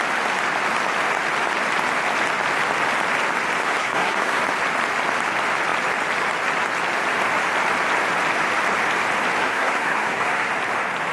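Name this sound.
audience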